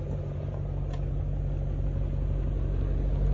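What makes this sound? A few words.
car engine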